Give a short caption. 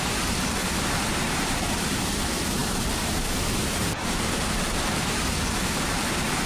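Typhoon wind and torrential rain.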